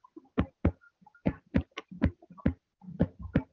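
Stylus tapping and clicking against a tablet surface during handwriting: a string of irregular short, sharp clicks, some close together.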